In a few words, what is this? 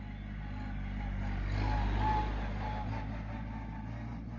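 tractor engine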